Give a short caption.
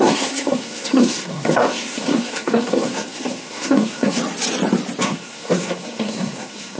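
Footsteps climbing stone stairs in a narrow stairwell.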